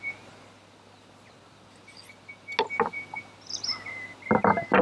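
A few dull knocks of a wooden rolling pin, cutting board and dough being handled on a wooden table, a pair about three seconds in and a louder cluster near the end. Behind them, a faint, thin, high chirp comes and goes.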